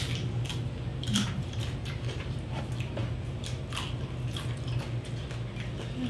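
Close-up wet chewing and biting of roast pork (lechon), with irregular short smacking clicks, over a low steady hum.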